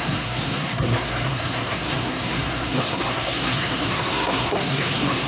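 A few short clicks of nail clippers cutting a cat's claws over a steady background hiss.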